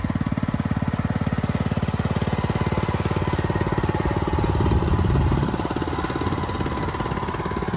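Small vintage John Deere tractor engine running steadily as the tractor drives along, with rapid, even firing pulses. It grows briefly louder about four and a half seconds in.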